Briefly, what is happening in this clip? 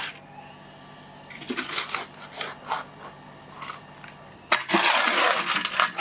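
Metal shovel scraping and digging through loose ash, charcoal and broken brick, with gritty crunching and clinks of debris. This is the sound of clay-encased beggar's chickens being dug out of the hot ash pit after baking.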